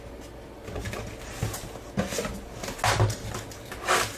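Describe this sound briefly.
Trading-card pack wrappers crinkling and tearing as Topps Chrome baseball card packs are opened, with cards handled and slid against each other: irregular crackling and clicking.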